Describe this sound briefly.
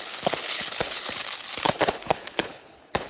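Fireworks going off in a dense barrage: rapid bangs and pops in quick succession.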